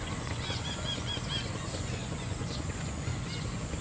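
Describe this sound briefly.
A steady, evenly pulsing high-pitched insect drone.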